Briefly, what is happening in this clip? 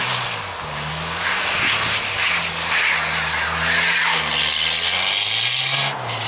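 Front-wheel-drive car's engine revving up and falling back again and again as it slides and spins its wheels through snow.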